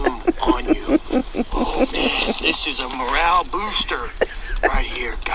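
Men laughing, in quick repeated pulses of voice with no words.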